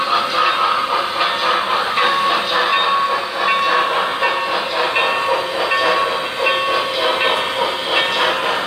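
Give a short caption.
Model train running close past on the layout track: wheels clicking rapidly over the rails, with a steady whine over it.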